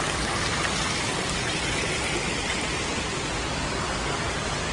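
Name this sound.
fountain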